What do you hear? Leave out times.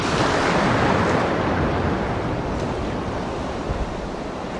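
Sea water washing and lapping over a shallow reef flat, with wind on the microphone.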